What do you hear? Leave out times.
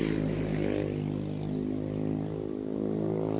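Road traffic.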